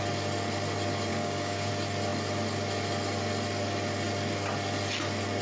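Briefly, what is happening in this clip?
Shimpo RK10 electric potter's wheel running at a steady speed, its motor humming.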